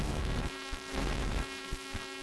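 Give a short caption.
Steady electrical hum with a ladder of overtones, broken all through by frequent short crackles and patches of low rumble that come and go.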